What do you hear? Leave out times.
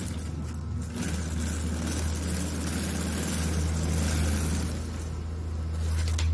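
Industrial sewing machine running while stitching a thick webbing strap.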